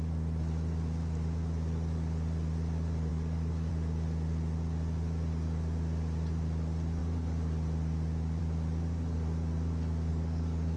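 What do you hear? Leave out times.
Fendt 820 Vario tractor's Deutz six-cylinder diesel engine running steadily at an unchanging speed, with a constant deep hum.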